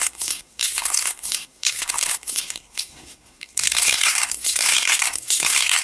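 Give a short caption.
Dried clay churro models squeezed and torn apart by hand, cracking and crunching in dense runs of short, irregular crackles.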